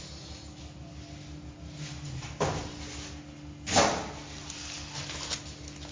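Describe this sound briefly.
Handling of a washing machine's accessories sealed in plastic bags: a few short rustles and knocks.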